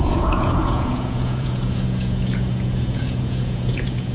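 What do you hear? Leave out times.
Crickets trilling steadily in a high, unbroken tone.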